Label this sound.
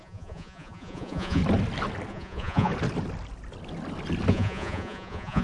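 water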